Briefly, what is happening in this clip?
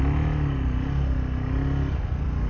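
Motorcycle engine running with a heavy low rumble, its pitch rising and falling a few times as the throttle is opened and eased.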